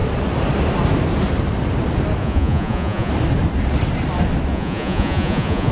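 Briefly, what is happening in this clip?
Ocean surf washing over rocks, a steady rushing noise, with wind buffeting the microphone as a low rumble.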